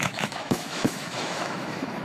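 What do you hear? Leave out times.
Aerial firework shells bursting: a series of sharp bangs in small clusters, about ten in all.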